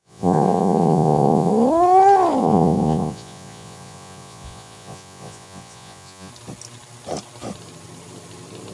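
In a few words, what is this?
cat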